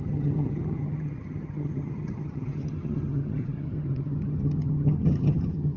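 Road noise of a moving car heard from inside the cabin: a steady low rumble of tyres and engine, swelling louder for a moment about four and a half seconds in.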